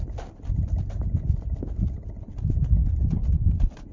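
A Belgian mule's hooves striking snow as it is ridden, giving dull, muffled thuds in uneven clusters.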